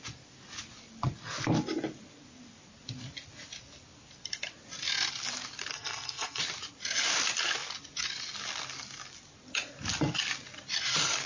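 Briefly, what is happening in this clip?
A utility knife blade shaving dry, powdery soap off a bundle of leftover soap bars stuck together, in runs of dry, crunchy scraping strokes.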